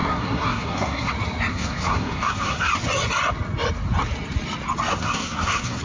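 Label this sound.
dog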